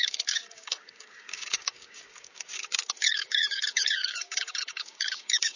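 Speech played back fast-forwarded: a high-pitched, chipmunk-like chatter of rapid syllables, with a couple of sharp clicks.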